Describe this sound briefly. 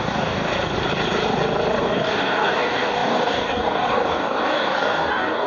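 Eurocopter EC135 twin-engine helicopter flying low and coming in to hover for a landing: steady rotor and turbine noise.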